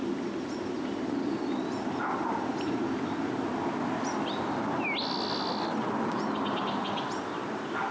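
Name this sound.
bird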